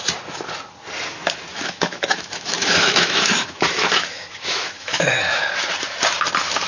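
Cardboard packaging being handled: flaps scraping and an inner cardboard sleeve sliding out of its box, with rustling and light taps, then paper leaflets shuffled.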